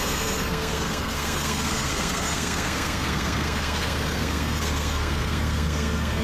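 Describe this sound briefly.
Diesel engine of a Foton FS818 single-drum road roller running steadily as the machine drives over and compacts the soil.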